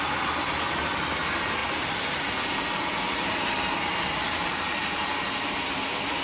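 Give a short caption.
Band sawmill running steadily, its blade ripping lengthwise through a squared teak log.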